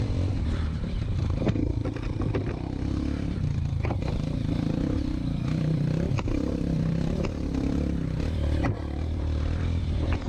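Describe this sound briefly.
Dirt bike engine running under load on an uphill rocky trail, its revs rising and falling throughout. Frequent short knocks and scrapes are mixed in.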